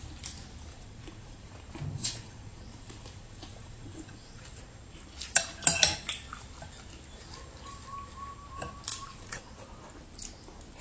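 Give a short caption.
A metal spoon clinking and scraping against a glass bowl of noodle soup during close-up eating.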